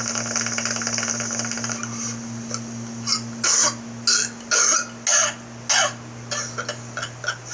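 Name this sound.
cough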